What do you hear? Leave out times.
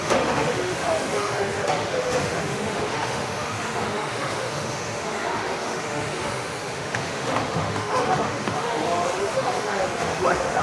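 Several radio-controlled touring cars racing together, their motors making high whines that rise and fall in pitch as the cars accelerate and brake around the track.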